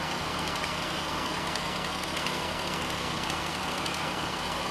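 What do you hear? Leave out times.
A fire truck engine, an ETQ TG17M41 portable generator and a Stihl chainsaw all running at once, making a steady, unbroken engine din with a low hum underneath.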